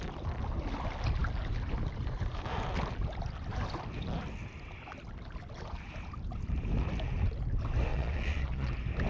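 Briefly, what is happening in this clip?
Wind rumbling on the microphone, over the noise of water splashing around a kayak.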